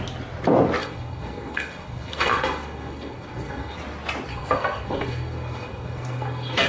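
Scattered clinks and knocks of china plates, bowls and glasses as people eat by hand at a table, the sharpest about half a second in and near the end, over a faint steady low hum.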